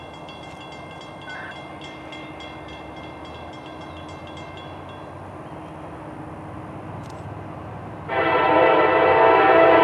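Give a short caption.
Approaching CSX diesel locomotive sounding its horn.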